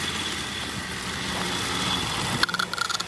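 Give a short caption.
Small vintage open car's engine running as it drives across a field, its pitch rising and falling with the throttle.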